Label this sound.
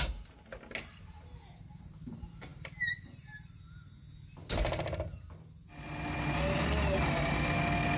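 backhoe loader engine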